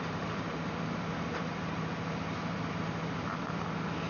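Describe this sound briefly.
Steady outdoor background noise: a constant low hum under an even hiss, with a few faint ticks.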